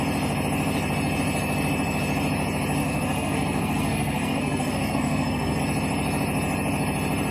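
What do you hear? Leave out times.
Front-loading washing machine on its final spin: the drum turning at speed with a steady motor hum, a rumble from the drum and a fixed high-pitched whine.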